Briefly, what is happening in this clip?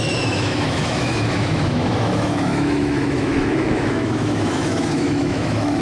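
Engines of a pack of Sportsman-class dirt modified race cars running laps, a steady drone whose pitch rises and falls gently as the cars go around the oval.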